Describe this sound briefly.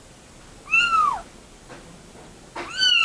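Kitten mewing.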